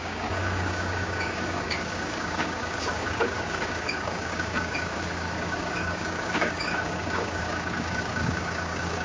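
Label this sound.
vehicle engine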